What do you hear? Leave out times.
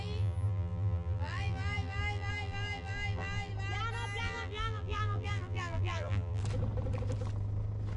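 An Iveco-based motorhome's engine running with a steady low drone as the vehicle crawls down a rough gravel track. Repeated high, wavering sounds come and go over it in short clusters.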